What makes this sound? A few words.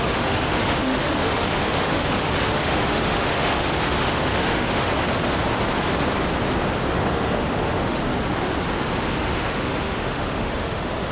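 rushing water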